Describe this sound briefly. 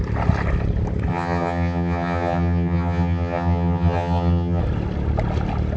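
Shallow muddy water sloshing as a man wades through a flooded rice field.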